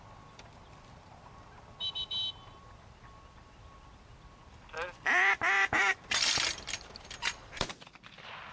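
A live duck quacking loudly in a quick run of five or six calls, followed by sharp cracks and a single loudest shotgun blast about two seconds later as the flier is shot.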